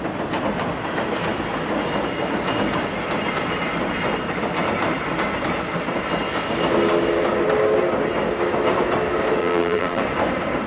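Steam-hauled passenger train running along the line: a steady rumble with wheels clicking over rail joints. A steady low tone holds for a few seconds past the middle, and a small bird gives several short falling chirps near the end.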